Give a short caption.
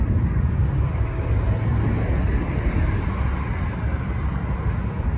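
Steady low outdoor rumble, like street traffic, with a tabby cat chewing dry kibble close to the microphone.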